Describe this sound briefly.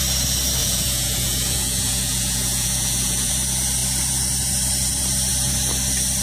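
Wet sandblasting rig: a steady machine hum with a high hiss while the blast nozzle is held ready.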